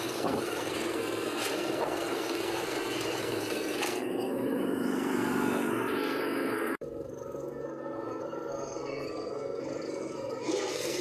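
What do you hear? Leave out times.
Small engine of a half-track riding lawn mower running steadily as it pulls a moldboard plow through soil.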